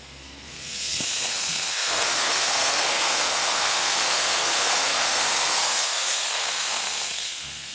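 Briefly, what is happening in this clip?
Victorian Railways K class 2-8-0 steam locomotive starting away. A long, loud hiss of steam comes first.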